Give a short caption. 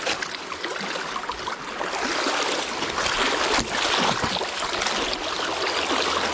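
Fast-flowing river rushing: a steady hiss of moving water, with brief low rumbles on the microphone at times.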